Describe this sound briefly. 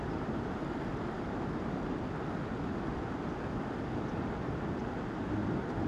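Steady rush of shallow river current flowing past, an even noise that does not change.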